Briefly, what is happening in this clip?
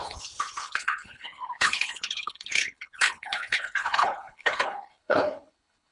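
Wooden spatula scraping and knocking against a non-stick kadai as onion and capsicum are stir-fried, in irregular clatters.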